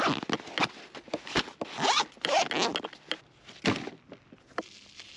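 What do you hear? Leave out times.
A packed nylon bag being closed and strapped up: a series of quick zipper-like rasping pulls.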